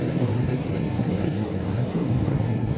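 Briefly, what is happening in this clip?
Rough sea surf breaking hard on the shore in a steady, loud rush, with wind buffeting the microphone.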